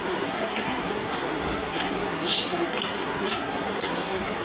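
A person eating: short, sharp clicks and smacks of chewing about every half second, over a steady low hum.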